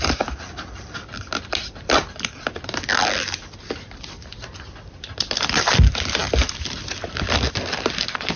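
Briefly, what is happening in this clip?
Plastic shrink-wrap on a Blu-ray box being slit with scissors, a few scattered snips and scrapes.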